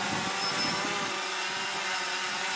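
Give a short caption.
DJI Phantom 3 quadcopter in flight, its four motors and propellers giving a steady, many-toned buzzing whine.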